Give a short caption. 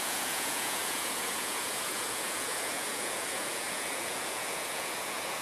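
Water of a small rocky forest waterfall rushing and splashing down over stones, a steady, unbroken rush.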